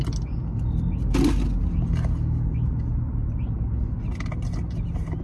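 Steady low hum of a parked car with its engine idling, with light clicks and rustles of handling and one short, louder rustle about a second in.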